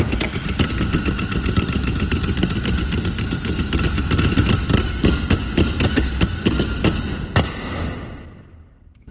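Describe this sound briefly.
Percussion ensemble playing drumsticks on wooden stools: a dense, rapid clatter of wooden strikes in interlocking patterns.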